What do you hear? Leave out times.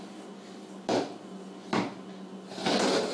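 Kitchenware being knocked about by a baby.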